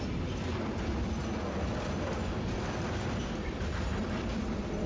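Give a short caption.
Freight train rolling past.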